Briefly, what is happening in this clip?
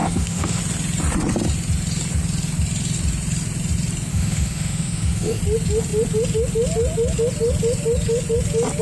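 Wind rumbling on a phone microphone.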